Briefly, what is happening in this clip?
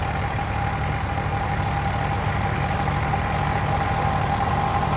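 Grey Ferguson tractor's engine running steadily while working a ploughed field, with a steady high whine over the low engine note.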